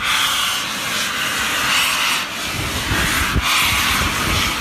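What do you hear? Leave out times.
Peppercorn A1 Pacific steam locomotive 60163 Tornado venting steam from low at its front in a loud, steady hiss.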